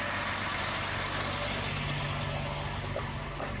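Semi tractor's diesel engine idling steadily under a steady hiss, with two light knocks near the end.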